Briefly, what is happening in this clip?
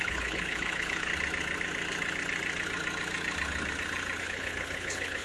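Band sawmill machinery running steadily with an engine-like hum, the saw not audibly cutting.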